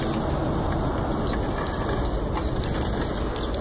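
Wind rushing over a handheld phone's microphone during a bicycle ride, a steady low rumble with a few light clicks and rattles.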